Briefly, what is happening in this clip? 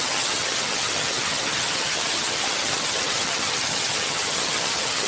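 Waterfall's steady rushing of falling water, an even hiss that never changes.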